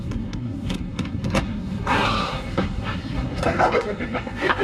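Steady low rumble of a ferry under way, with sharp clicks from a cabin door's handle and lock in the first second and a half as the door is unlocked and opened.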